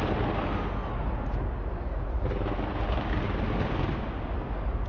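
A fireworks barrage: a sharp bang at the start, then a continuous low rumble of booming and crackling with a few scattered pops.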